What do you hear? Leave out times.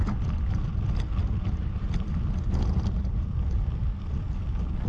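Wind buffeting a helmet or handlebar action-camera microphone at cycling speed, a steady deep rumble, over the hiss and crunch of bicycle tyres rolling on a sandy dirt track.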